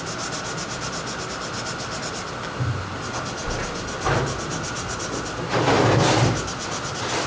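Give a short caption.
Felt-tip marker rubbing on paper in continuous back-and-forth colouring strokes.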